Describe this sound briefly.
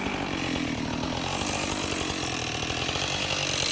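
Husqvarna 576 XP two-stroke chainsaw with a 24-inch bar running at high revs while cutting a log.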